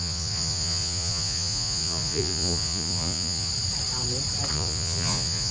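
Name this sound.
insects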